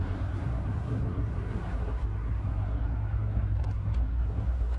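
Steady low rumble of engine and road noise inside a moving car's cabin, growing a little stronger about halfway through.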